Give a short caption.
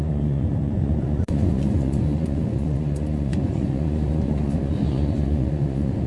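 Jet airliner cabin noise during the climb after takeoff.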